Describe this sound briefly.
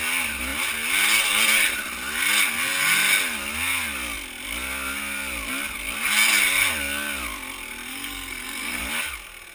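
Dirt bike engine revving up and down again and again as it is ridden along a rough trail.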